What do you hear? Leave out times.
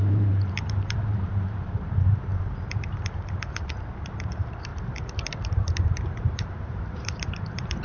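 A squirrel eating close to the microphone.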